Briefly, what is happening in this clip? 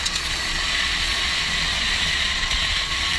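Go-kart engine running continuously.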